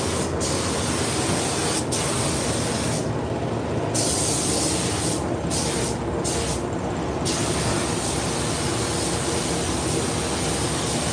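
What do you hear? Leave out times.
Gravity-feed paint spray gun hissing steadily as it sprays a car body, cutting out briefly a few times when the trigger is let off, over a steady low noise.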